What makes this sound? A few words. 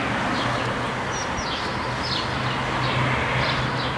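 diesel railcar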